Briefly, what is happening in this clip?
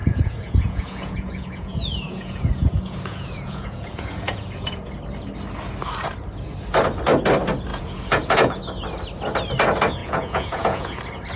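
Socket ratchet clicking in short runs as lug nuts that have already been loosened are turned off a pickup truck wheel.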